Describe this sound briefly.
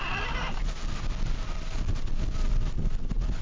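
Electric RC crawler truck's brushless motor and geartrain whining, the pitch wavering with throttle as it crawls over brush.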